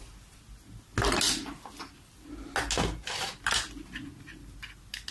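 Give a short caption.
Handling noise from a plastic laptop battery pack being turned in the hands while alligator-clip test leads are clipped onto its terminals: scattered clicks and light knocks.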